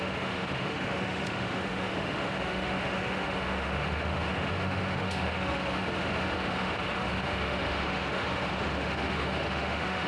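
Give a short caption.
Heavy truck's diesel engine running steadily with a constant low hum.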